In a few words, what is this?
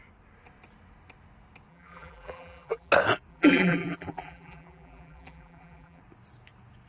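throat clearing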